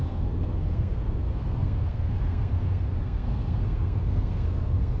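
Car driving at low speed, a steady low rumble of engine and tyres on the road mixed with wind on the microphone.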